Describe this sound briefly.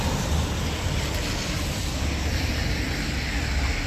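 Tyres hissing on a rain-soaked asphalt street as a vehicle passes.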